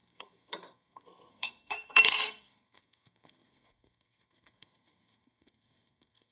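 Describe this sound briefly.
Homemade steel pin spanners clinking against the threaded ring on the spindle end of a Cincinnati tool and cutter grinder head as it is broken loose.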